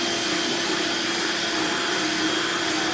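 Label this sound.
hand planer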